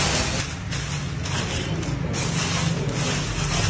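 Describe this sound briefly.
Dry tendu leaves rustling and crackling as they are tipped out of a jute sack onto a concrete floor.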